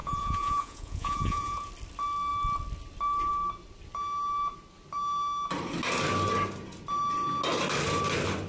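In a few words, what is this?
crossing alarm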